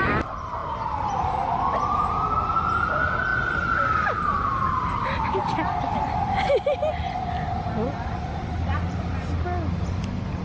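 A street siren wailing: one slow rise in pitch, then a slow fall that settles into a lower held tone, over a steady rumble of city traffic. A brief sharp sound cuts in about six and a half seconds in.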